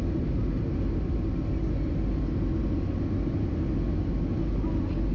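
Steady low roar inside the cabin of an Airbus A320 on approach: engine and airflow noise with no change in level.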